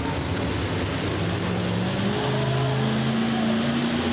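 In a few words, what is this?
truck engine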